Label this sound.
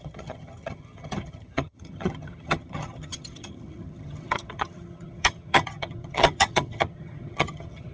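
hand tools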